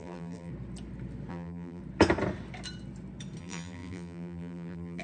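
Kitchenware clinking against a saucepan over a steady low background hum, with one louder knock about two seconds in and a few light clicks after it, as fish sauce is poured into the pan.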